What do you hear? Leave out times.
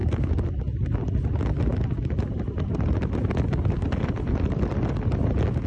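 Motorcycle running while under way, with heavy wind noise on the microphone over the engine.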